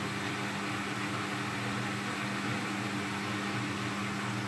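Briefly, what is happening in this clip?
Front-loading washing machine running on its spin setting: a steady motor hum and whir as the drum turns the load of laundry. The machine is working normally again after the repair.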